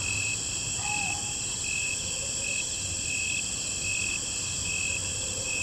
介達國小, 金峰鄉正興村, Taitung County - Evening at school
Evening at school, traffic sound, Frog croak, Insect cry, Dog barking
Zoom H2n MS+XY